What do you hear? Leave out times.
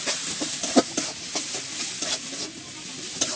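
Cabbage and ground spices frying in mustard oil in a small metal kadai, sizzling while a metal spatula stirs and scrapes the pan.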